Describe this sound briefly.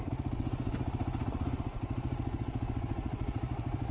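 Motorcycle engine running steadily under the rider on a rocky trail, with occasional clicks and rattles as the bike rolls over stones.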